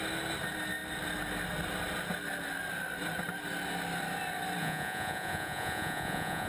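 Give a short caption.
Chevrolet ZZ4 V8 engine of a Camaro Cup race car, heard from inside the cockpit while racing, its pitch rising and falling over and over as it accelerates and shifts.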